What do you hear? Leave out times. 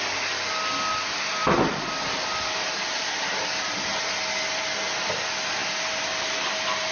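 Vacuum cleaner running steadily, with a high whine over its airflow noise.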